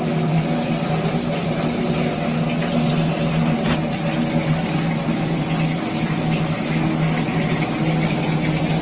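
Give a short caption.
Water pouring and splashing onto drums and a cymbal standing in a shallow pool, with many small taps, over a steady low hum.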